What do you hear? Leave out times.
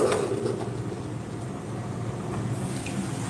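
Hand hammer striking hot iron on an anvil, irregular, widely spaced blows and lighter taps as a small piece is shaped, over a steady low hum.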